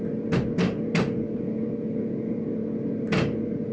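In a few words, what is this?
printer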